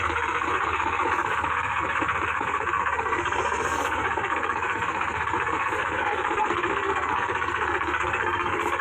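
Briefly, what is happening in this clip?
Solis Yanmar 5015's three-cylinder diesel engine running steadily, with the tractor bogged in deep mud.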